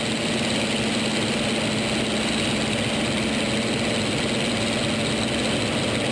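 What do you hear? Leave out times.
Piston engine and propeller of a single-engine aircraft in flight, heard from inside the cockpit: a steady drone with a constant low hum.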